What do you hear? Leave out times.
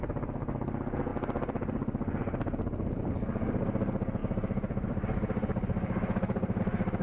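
Kamov Ka-32A11BC coaxial-rotor helicopter with its twin turboshaft engines flying overhead.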